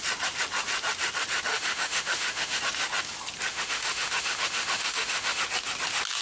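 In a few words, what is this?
hand saw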